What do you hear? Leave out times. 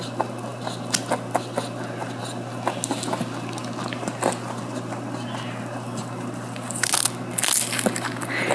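A lop-eared pet rabbit crunching and chewing a small cracker close to the microphone.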